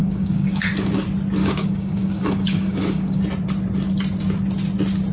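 Close-up mouth sounds of eating baked spaghetti: wet chewing, slurping and lip smacks in short scattered bursts, over a steady low hum.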